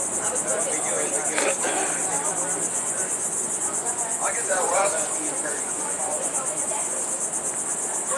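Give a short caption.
Insect chorus outdoors in summer greenery: a steady, high-pitched buzzing that runs on without a break, with faint voices in the background.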